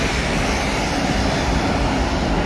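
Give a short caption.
Heavy road traffic on a wide city street.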